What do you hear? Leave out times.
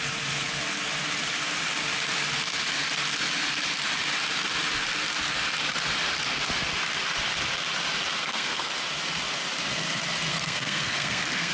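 N-gauge model trains (KiHa 181 series and 223-2000 series) running on layout track: a steady rolling hiss of wheels on rails and motors, with a faint humming tone underneath.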